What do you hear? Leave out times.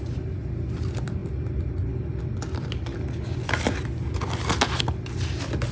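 Paper banknotes rustling as a stack of bills is pulled from a cash binder and fanned out.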